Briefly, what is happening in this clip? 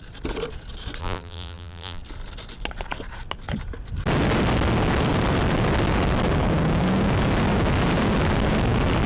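Electric motor and propeller of a radio-controlled airplane, heard through a camera strapped to the plane.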